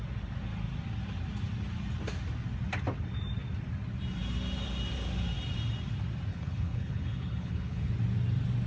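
Street traffic: a steady low rumble of vehicle engines that grows louder about seven and a half seconds in, with a few faint clicks.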